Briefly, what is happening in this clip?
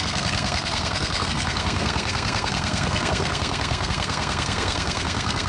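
A small engine running in the field with a fast, even chugging.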